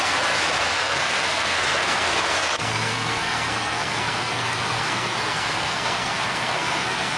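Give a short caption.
Flash-flood water rushing steadily over a flooded road and through plantation land.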